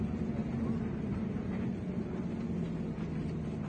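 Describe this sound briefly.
Bus engine running with a steady low rumble, heard from inside the cabin as the bus drives.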